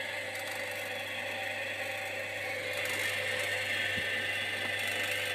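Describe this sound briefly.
Indesit washing machine's brushed drum motor running under power with a steady low hum and a hissing over it, the sound of its carbon brushes sparking on the commutator. The repairman takes it for worn motor brushes.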